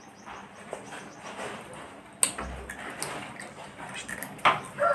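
A child eating cooked blue swimming crab, picking and biting at a crab leg, with quiet mouth and chewing sounds and a few sharp clicks, the loudest about two and a half seconds in and more near the end.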